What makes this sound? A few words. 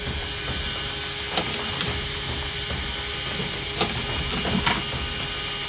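marble run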